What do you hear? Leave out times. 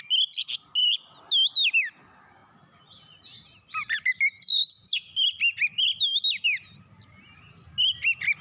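Oriental magpie-robin (kacer) singing.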